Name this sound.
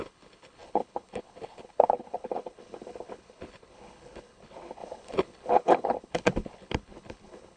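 scratching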